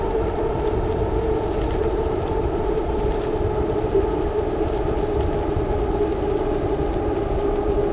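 A vehicle running steadily, a constant low noise with no change in pitch or level.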